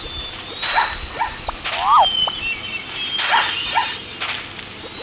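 Zebra herd calling: short barking yelps about once a second, some sliding quickly up and down in pitch.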